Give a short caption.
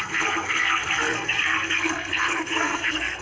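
Milk squirting by hand from a cow's teats into a plastic bucket: a steady rush of rapid squirts as the hands work in turn.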